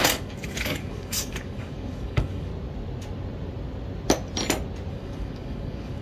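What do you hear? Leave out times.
Small clay-carving tools clinking and knocking against each other and the work table as they are picked up and put down.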